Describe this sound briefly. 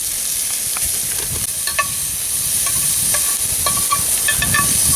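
Sliced peppers sizzling in a frying pan over a campfire, stirred with a spatula.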